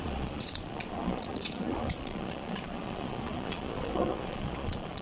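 Paper and thin 3D-pen plastic being bent and peeled apart, giving scattered crackles and clicks with a few dull knocks.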